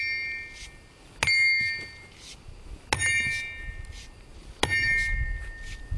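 Sledgehammer striking a small forged steel mortar barrel five times, about a second and a half apart; each blow is a sharp metallic clang that rings on briefly. The owner takes the ring as a sign that the barrel is forged steel, not cast iron.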